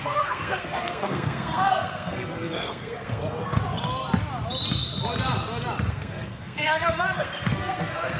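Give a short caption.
Youth basketball game in a large gym: a basketball dribbling on the hardwood court, sneakers squeaking now and then, and spectators talking and calling out, all echoing in the hall.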